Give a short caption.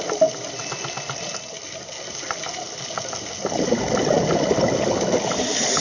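A scuba diver breathing through a regulator underwater.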